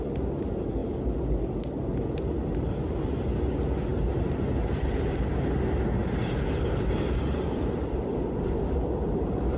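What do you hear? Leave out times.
Storm sounds.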